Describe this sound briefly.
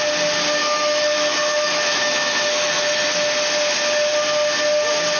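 K45MT CNC router cutting a board: the spindle gives a steady whine over the hiss of the bit working through the board.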